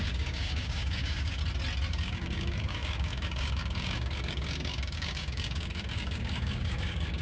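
Engine of a lifted four-wheel-drive Mustang mud truck running with a steady, loud, low rumble as it rolls slowly on big mud tyres.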